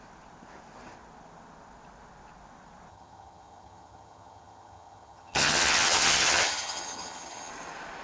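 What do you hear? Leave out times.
Estes solid-fuel model rocket engine firing on a toy car.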